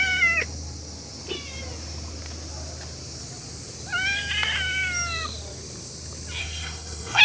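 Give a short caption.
Stray cats meowing repeatedly: many short meows throughout.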